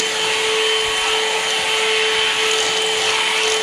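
PerySmith Kaden Pro K2 cordless stick vacuum running steadily on its motorised floor head, a constant whine over a rush of air.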